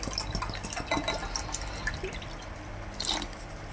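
A drink being poured from a bottle into a glass, faint trickling and dripping, with a light knock about three seconds in.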